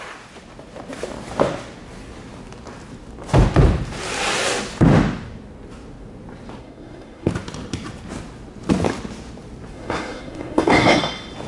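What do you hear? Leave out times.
Heavy cardboard shipping boxes and steel plate being set down and slid on a workbench: a series of thuds and scraping rustles.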